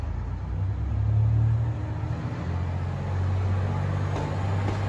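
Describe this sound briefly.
ET122 diesel railcar's engine humming low as the railcar comes in alongside the platform.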